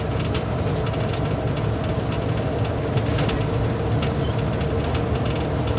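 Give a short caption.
Cabin noise of a BRTC bus cruising on the highway: a steady drone of engine and tyre noise with scattered rattles and clicks from the bodywork.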